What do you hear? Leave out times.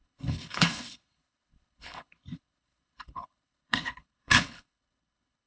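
Plastic building bricks being handled and pressed together on a tabletop: scattered sharp clicks and snaps.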